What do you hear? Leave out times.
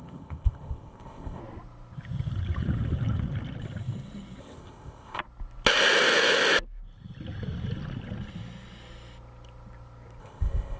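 Scuba diver breathing through a regulator underwater.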